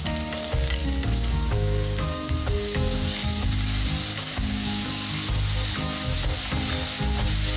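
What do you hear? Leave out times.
Diced onion, scallion, garlic and peppers sizzling in hot chili oil in a wok as a spatula stir-fries them.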